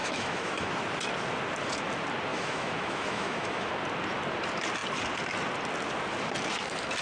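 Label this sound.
firewood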